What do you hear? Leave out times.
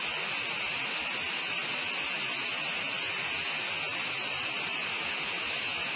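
Loud, steady in-flight cockpit noise of a Sonerai I single-seat homebuilt aircraft: engine, propeller and rushing air blended into a constant hiss that holds the same pitch throughout.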